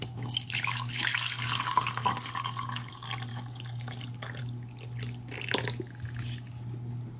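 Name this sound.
French press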